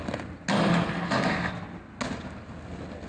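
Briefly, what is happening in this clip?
Inline skates rolling fast on pavement.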